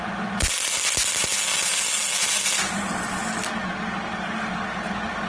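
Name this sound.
welder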